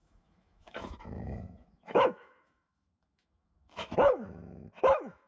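A laika barking a few times in short, loud calls, the pitch dropping at the end of each, begging for cottage cheese held in front of it.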